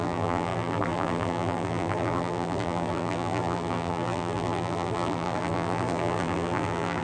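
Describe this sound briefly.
Ramyeon broth with noodles and sliced potatoes boiling in a stainless saucepan on a gas burner: steady bubbling with many small pops.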